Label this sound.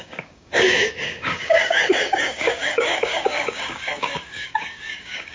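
laughter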